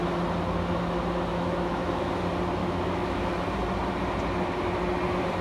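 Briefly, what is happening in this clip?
Tokyu 8500-series electric train (set 8637F) running through an underground tunnel section. A continuous rumble of wheels on rail is overlaid with traction-motor and gear hum whose pitch climbs slowly as the train gathers speed.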